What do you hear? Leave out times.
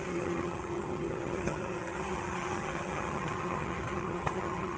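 Off-road 4x4's engine held at steady revs as it climbs loose rock, its note barely changing. A few short, sharp knocks sound over it.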